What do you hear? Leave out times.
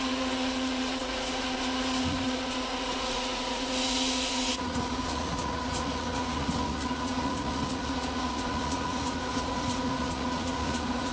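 Steady running noise inside the cab of an EMD GF6C electric locomotive under way: a continuous hum made of several held tones over a rumble of wheels on rail.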